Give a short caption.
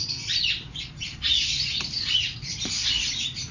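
Many small birds chirping and chattering continuously. Scattered clicks and rustles come from mint stems being picked by hand.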